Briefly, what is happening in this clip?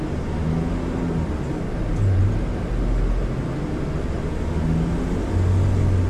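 Scania K230IB coach's Scania DC9 230 hp diesel engine pulling under way, its revs climbing and dropping away several times as the semi-automatic gearbox changes gear.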